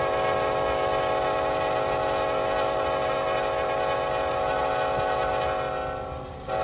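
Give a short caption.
Norfolk Southern SD70ACe diesel locomotive running at speed, its rumble mixed with road and wind noise from a car driving alongside.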